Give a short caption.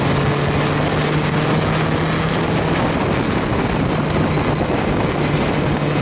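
BMW S1000R's inline-four engine running at a steady road speed, mixed with heavy wind rush and road noise on the bike's flank.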